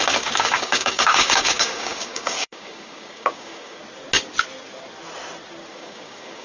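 A metal spoon stirring and scraping a sticky ground pork and shrimp filling in a metal pot, a quick busy clatter that stops abruptly about two seconds in. Afterwards there are only a few faint separate clicks.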